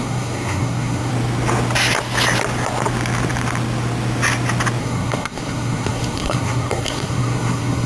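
Soft rustles and small clicks of hands working yarn and a yarn needle, securing a lock stitch close to the microphone, scattered through the middle, over a steady low hum.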